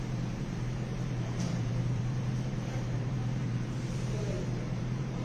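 A steady low mechanical hum under a constant even hiss, unchanging throughout.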